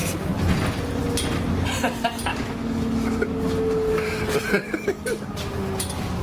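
Heard from inside a city bus: the bus's engine running with a steady low hum and a held whine, with scattered knocks and rattles and brief bits of voices.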